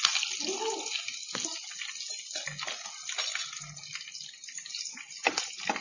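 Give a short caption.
Fish pieces deep-frying in hot oil: a steady crackling sizzle, with sharp clicks and knocks of a utensil against the pan and plate as the fried pieces are lifted out.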